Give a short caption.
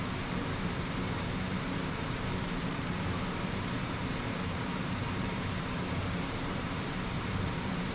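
Steady fan hiss with a low, even hum underneath, unchanging, with no distinct events.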